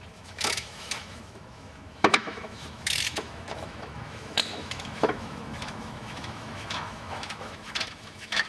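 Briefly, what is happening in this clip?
Hand ratchet wrench with a Torx T50 bit clicking in irregular bursts as the timing-belt tensioner bolt is undone, with metallic knocks of the tool.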